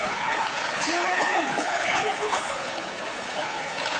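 Several spectators' voices shouting and calling at once in an ice arena, indistinct and overlapping, over a steady noisy din.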